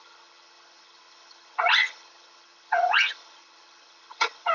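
A woman's voice making three short, high-pitched squeals about a second apart, each rising in pitch, with a short sharp sound just before the last one.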